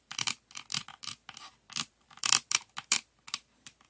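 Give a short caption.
A plastic diamond-painting pen scratches and taps over the rows of resin drills on a finished diamond painting, in fast runs of short strokes.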